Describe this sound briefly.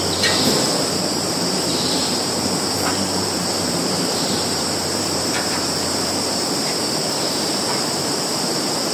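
Chorus of field insects such as crickets, chirring in a steady, unbroken high-pitched drone, with a few faint short clicks here and there.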